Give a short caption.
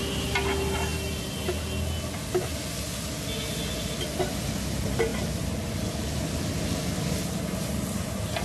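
Food sizzling on a large flat griddle (tawa) while a metal spatula chops and stirs the onion and tomato mixture. Sharp metal-on-metal clacks of the blade striking the griddle come at irregular intervals over the steady sizzle.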